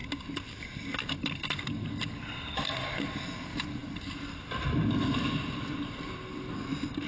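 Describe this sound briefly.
Handling noise on the recording: close rustling and a rapid scatter of small clicks and scrapes.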